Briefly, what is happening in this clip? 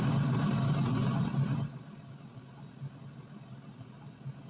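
Pink noise test signal played through a small wall-mounted loudspeaker with a 5-inch horn, heard in the room as a steady hiss, strongest in the low range, used as the measurement signal for comparing two microphones.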